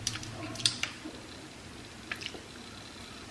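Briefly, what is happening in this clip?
A person eating a frosted cookie: soft chewing and mouth sounds with scattered faint clicks.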